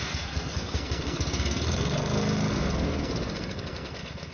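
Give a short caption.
Cordless drill whining at speed as it spins a push mower's small engine by the flywheel nut.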